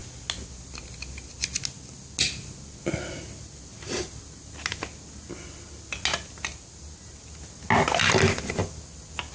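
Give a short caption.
Small plastic parts and a plastic parts bag being handled while ball bearings are fitted into the nylon gears and gearbox case of a radio-controlled car's transmission: scattered clicks and taps with bursts of bag crinkling.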